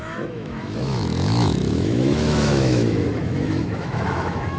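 Motor vehicle engine revving up and down several times, loudest in the middle.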